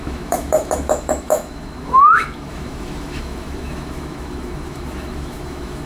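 Six quick mouth clicks from a person, then a short rising whistle, the loudest sound, made to catch a young puppy's attention.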